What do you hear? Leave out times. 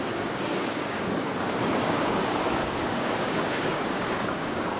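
Ocean surf: a continuous rush of breaking waves.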